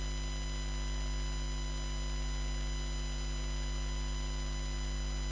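Steady low electrical hum with a stack of higher tones above it, unchanging throughout; no handling sounds stand out.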